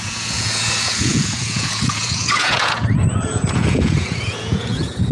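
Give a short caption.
Electric radio-controlled car's motor whining.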